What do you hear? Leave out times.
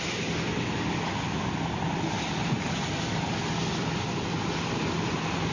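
A passenger launch's engine drones steadily over a loud, continuous rush of storm-churned river water along the hull, with wind buffeting the microphone.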